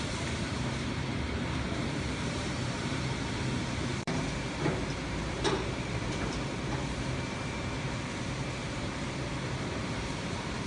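Steady machinery noise of a large fabrication workshop with a low hum under it. Two short knocks come a little past the middle.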